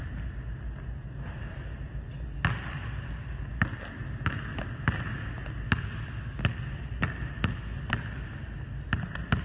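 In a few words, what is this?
basketball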